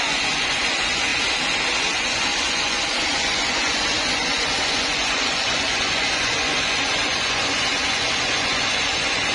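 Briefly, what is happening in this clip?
Sawmill band saw running steadily as its blade cuts lengthwise through a teak log.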